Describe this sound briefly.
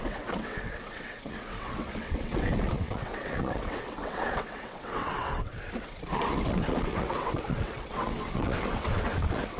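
Electric mountain bike ridden hard over rough trail: frame, chain and suspension clattering and knocking along with tyre noise.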